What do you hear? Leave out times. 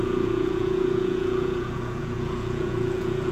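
Electric rotary floor machine running steadily, its pad scrubbing carpet for low-moisture carpet cleaning.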